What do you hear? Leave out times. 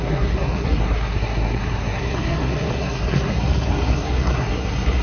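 City street traffic: car engines running and passing close by, heard as a steady low rumble.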